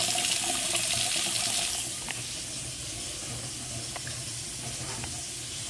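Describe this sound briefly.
Water running from a newly installed single-handle bathroom faucet in a steady, unrestricted stream into a ceramic sink, while the installation is checked for leaks.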